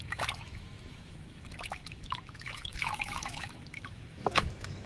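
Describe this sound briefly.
Water sloshing, trickling and dripping as hands rub and turn raw chicken breast pieces in a basin of water, in irregular short bursts with small knocks.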